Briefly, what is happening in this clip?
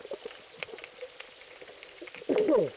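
Underwater sound picked up by a camera held below the sea surface: muffled water swirling and sloshing.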